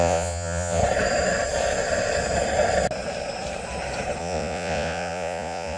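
Handheld butane gas torch burning with a steady hiss, its flame held on a coal briquette to light it; it drops a little in level about two and a half seconds in.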